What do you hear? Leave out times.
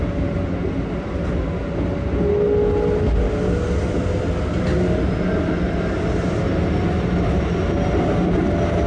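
Keikyu 1500-series train heard from inside the car: the Toyo GTO-VVVF inverter and traction motors whine in rising tones as the train accelerates, over a steady rumble and clack of wheels on rail.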